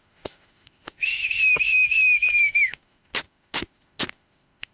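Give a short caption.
High-pitched whistling.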